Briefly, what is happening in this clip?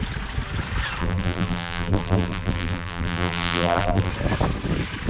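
Wind buffeting the microphone in uneven gusts over the wash of choppy water around a small boat at sea, with indistinct voices now and then.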